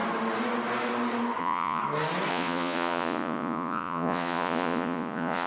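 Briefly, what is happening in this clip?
A car doing donuts: the engine revs up and down in repeated waves as the rear tyres spin and squeal on the pavement.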